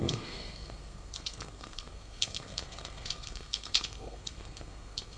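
Typing on a computer keyboard: a run of irregular keystrokes starting about a second in and lasting some four seconds.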